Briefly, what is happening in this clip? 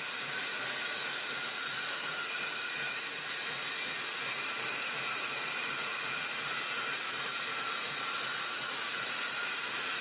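CNC laser cutting machine cutting sheet metal.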